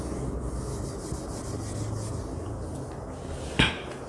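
Board duster rubbing across a whiteboard, a steady scrubbing for about four seconds as the board is wiped clean, then a single sharp knock.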